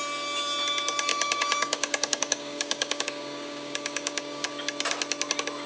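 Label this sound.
chisel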